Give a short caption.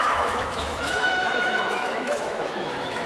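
Voices and shouts echoing in a large sports hall, over a run of sharp knocks and fencers' footfalls on the piste.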